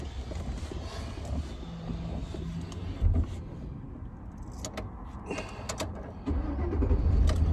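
Low rumble of a pickup truck's engine heard from inside the cab, with a few sharp clicks and knocks. The rumble grows clearly louder near the end.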